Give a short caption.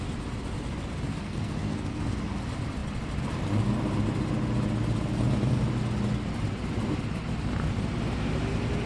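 V8 classic cars and a pickup truck driving past one after another, their engines rumbling and revving as they pull away.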